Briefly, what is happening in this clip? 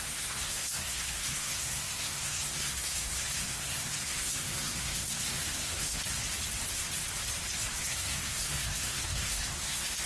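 Steady rain falling, a constant hiss dotted with many small drop ticks, with a low rumble underneath.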